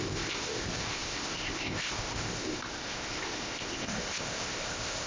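Drumstick pods being cut by hand against a curved boti blade: a few sharp clicks and snaps at irregular intervals as the blade cuts through the fibrous pod, over a steady hiss.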